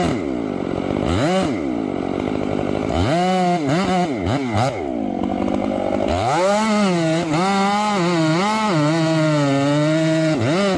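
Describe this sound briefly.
Chainsaw cutting into a large redwood trunk, its engine pitch repeatedly rising and dropping as the bar is worked in the cut.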